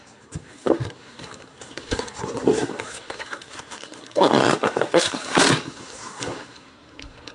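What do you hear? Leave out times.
A cardboard box being opened and the plastic wrapping around the tail light inside crinkling and rustling.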